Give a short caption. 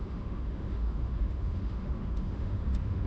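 Wind buffeting the microphone of a bike-mounted action camera, with road noise from the bicycle riding.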